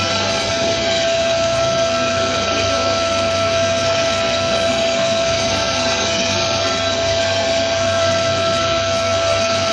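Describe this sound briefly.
Okuma MU-500 five-axis CNC machining center milling a metal part: a steady high whine from the spindle and cutter over a constant hiss, with some fainter upper tones fading in and out as the tool and table move.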